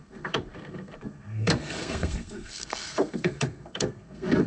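Irregular metallic clicks, knocks and a short scrape of an adjustable spanner being handled and worked against the inner track rod end nut on a van's steering rack.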